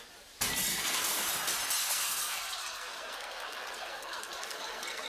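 A sudden crash of breaking glass about half a second in, followed by a studio audience laughing and applauding.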